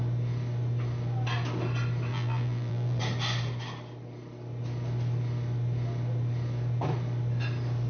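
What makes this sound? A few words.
dishes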